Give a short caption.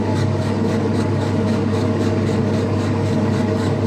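Boxford metal lathe running, a steel bar turning in the four-jaw chuck with a parting-off tool cutting a groove.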